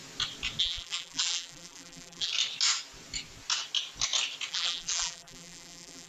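Computer keyboard keys clicking in short, irregular bursts as someone types.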